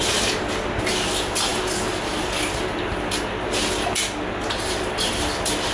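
Handfuls of rice dropped from a steel bowl into a pot on the gas stove: a string of short splashy hisses, several a second or so apart.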